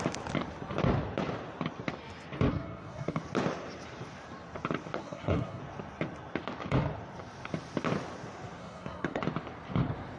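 Aerial fireworks going off: a run of sharp bangs and pops at irregular intervals, some coming in quick clusters.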